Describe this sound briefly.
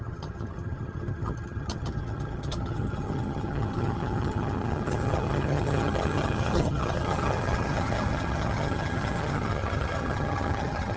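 DAF XF106 460's PACCAR MX-13 six-cylinder diesel idling steadily with a low rumble.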